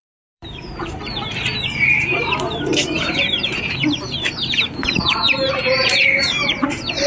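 A flock of country chickens: chicks peeping over and over in short falling chirps, with hens clucking beneath them. Starts about half a second in.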